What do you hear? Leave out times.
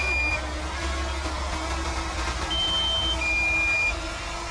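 Small DJI quadcopter coming down to land, its propellers whirring.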